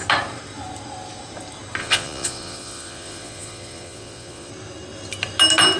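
A spoon stirring thick gram-flour batter in a glass bowl as water is worked into a paste, with a few sharp clicks of the spoon against the bowl and a louder clatter with a short ring near the end.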